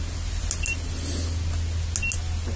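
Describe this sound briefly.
Button presses on an Ancel FX2000 handheld OBD2 scan tool.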